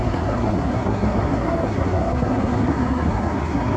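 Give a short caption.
Diesel engine of a river passenger launch running steadily: a loud, even drone with no change in pace.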